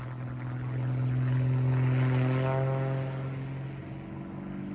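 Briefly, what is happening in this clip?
Zivko Edge 540T aerobatic plane flying overhead: its six-cylinder piston engine and propeller drone steadily, the pitch climbing and falling with the manoeuvres.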